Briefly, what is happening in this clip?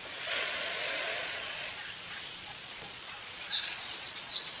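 Natural ambience of insects and birds.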